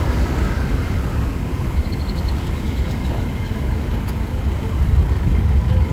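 A car engine idling with a steady low rumble, with a faint quick run of high ticks about two seconds in.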